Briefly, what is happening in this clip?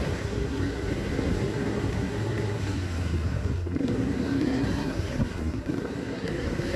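Motorcycle engine running while riding, its pitch rising and falling with the throttle.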